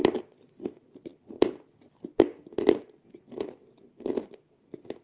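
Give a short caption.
Close-up crunching and chewing of edible clay.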